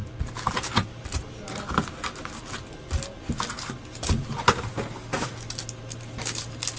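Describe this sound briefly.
Foil trading-card pack wrappers being torn open and crinkled, in irregular crackling bursts, over a steady low hum.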